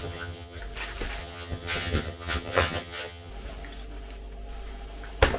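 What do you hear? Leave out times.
Close-up chewing and mouth sounds of someone eating a sushi roll, with scattered soft clicks of chopsticks against a plastic tray.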